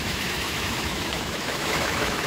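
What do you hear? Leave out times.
Rain falling steadily, an even hiss of water.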